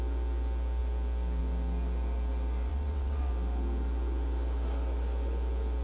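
Steady low electrical mains hum, with faint, indistinct tones underneath.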